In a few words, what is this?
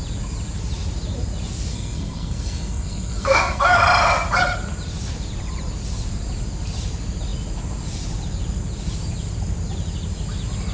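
rooster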